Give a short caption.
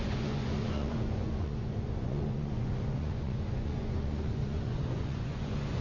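A boat's engine running with a steady low hum, with wind buffeting the microphone throughout.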